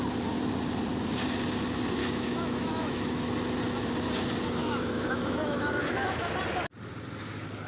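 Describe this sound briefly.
Paddy threshing machine running: a loud, steady mechanical drone with a constant hum.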